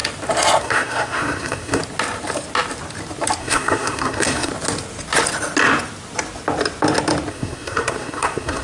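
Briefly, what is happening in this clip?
Hands handling a plastic bulb holder, ceiling rose and insulated wires: irregular small clicks, taps and rustles as the fittings are turned over and wire ends worked into the terminals.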